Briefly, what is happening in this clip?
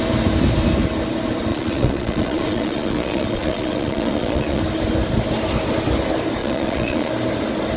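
CNC vertical lathe turning a large forged steel ring, with coolant spraying on the cut.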